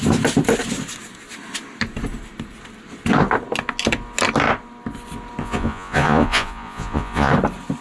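A screwdriver knocking and prying freshly cast lead cannonball sinkers out of a metal mold: a series of irregular sharp knocks and clunks, with the lead weights dropping onto the wooden bench.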